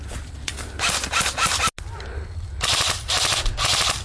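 Airsoft guns firing rapid full-auto bursts: two long bursts of about a second each, the second from a DPMS M4 airsoft carbine.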